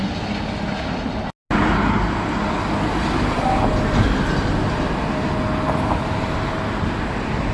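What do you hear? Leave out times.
Caterpillar 365B excavator working a demolition crusher jaw on concrete rubble: its diesel engine and hydraulics run steadily under load.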